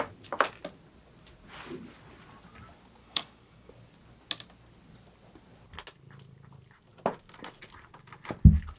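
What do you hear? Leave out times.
Cats moving about a room: scattered knocks, taps and scuffles against the floor and toys.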